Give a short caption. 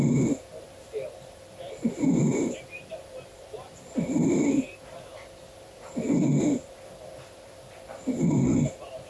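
Snoring in a steady, quick rhythm.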